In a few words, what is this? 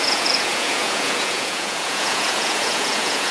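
insects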